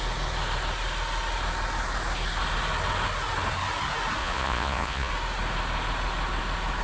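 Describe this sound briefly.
Semi-truck diesel engine idling, a steady low rumble.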